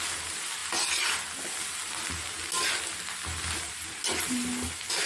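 Spatula stirring and scraping cooked chana dal and jaggery chunks in a hot kadhai, several scraping strokes over a light sizzle. The jaggery is melting into the dal, and the mixture is kept moving so it doesn't stick to the bottom of the pan.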